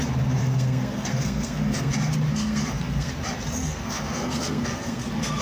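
Felt-tip marker nib drawn across paper in short, faint, irregular scratching strokes as letters are written by hand, over a steady low hum.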